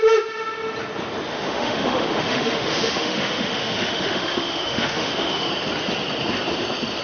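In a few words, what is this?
steam train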